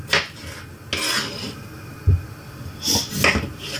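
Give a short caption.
Kitchen knife cutting peeled potatoes into chunks on a cutting board.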